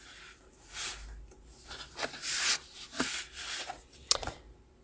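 Sheets of coloured cardstock sliding and rustling against each other as they are moved across a table, in several soft swishes with a few light taps.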